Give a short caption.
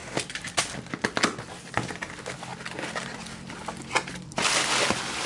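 Parcel being unpacked by hand: a cardboard box knocked and handled, with packing material crinkling and rustling through many small clicks.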